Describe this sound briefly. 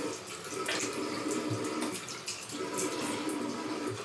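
Bathroom sink faucet running, with water splashing as it is cupped in the hands and onto the face to rinse off cleanser.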